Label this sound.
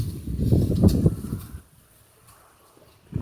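wind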